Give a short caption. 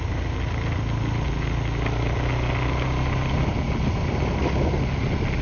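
Suzuki Thunder 250 motorcycle engine running under way, heard from the rider's camera with wind and road noise.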